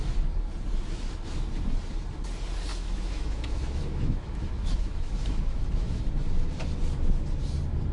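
Subaru Outback driving on a rough winter road, heard inside the cabin: a steady low rumble of tyre and road noise. A few short knocks come through as it goes over bumps and potholes.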